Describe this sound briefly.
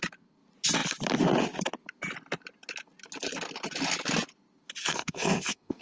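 Battery-powered Tomy/Trackmaster toy train running on plastic track, clattering in irregular bursts with short silent gaps between them.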